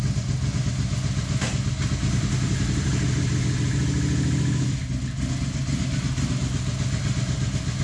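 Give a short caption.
Suzuki SV650's freshly reassembled 645 cc V-twin engine running on its own after the rebuild.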